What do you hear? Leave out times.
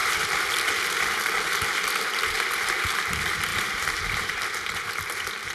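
Audience applauding.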